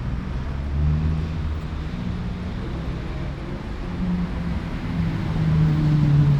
"It’s five o’clock on Wednesday with bells and post-carding in the time of COVID19" Soundwalk
Chapter CXIX of Ascolto il tuo cuore, città. I listen to your heart, city
Wednesday, July 22th 2020. San Salvario district Turin, walking to Corso Vittorio Emanuele II and back, four months and twelve days after the first soundwalk during the night of closure by the law of all the public places due to the epidemic of COVID19.
Start at 4:52 p.m. end at 5 :19 p.m. duration of recording 29’13”
As binaural recording is suggested headphones listening.
The entire path is associated with a synchronized GPS track recorded in the (kmz, kml, gpx) files downloadable here:
Go to similar Chapters n. 35, 45, 90, 118
Torino, Piemonte, Italia